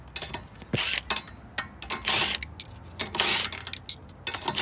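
Cordless DeWalt driver run in short bursts, four times about a second apart, spinning the lug nuts off a car wheel.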